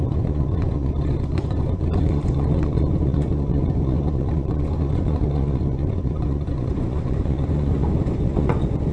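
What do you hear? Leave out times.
Engine of a 1967 Mercury pickup running steadily as the truck pulls forward, dragging a roped load of brush out of its box.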